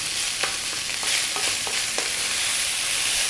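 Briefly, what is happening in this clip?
Cold cooked basmati rice frying in mustard oil in a wok on high heat: a steady high sizzle, with the light scrape and tap of a wooden spatula stirring the rice now and then.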